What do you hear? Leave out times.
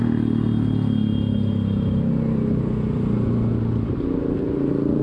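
An engine running steadily.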